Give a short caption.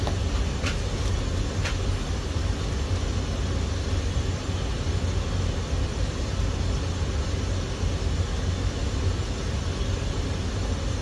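Steady low rumble, with a few faint light clicks scattered through it.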